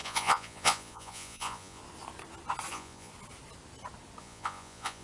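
Scattered small clicks and taps from a precision screwdriver being handled: a hex bit pushed into its plastic handle, then the tip set against the tiny case screws of a portable MiniDisc player. The clicks are loudest in the first second.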